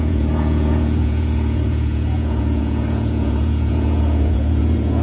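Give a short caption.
Steady low rumbling hum of idling machinery: an even drone with a fine, regular pulse that holds the same pitch throughout.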